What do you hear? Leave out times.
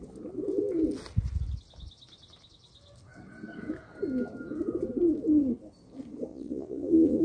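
Several domestic pigeons cooing.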